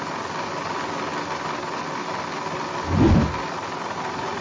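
Small electric motor running a miniature belt-driven water pump, a steady hum with a thin whine. Two brief low rumbles sound about three seconds in and again at the end.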